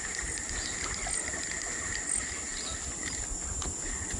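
Insects chirring steadily at two high pitches, with a few faint scattered clicks.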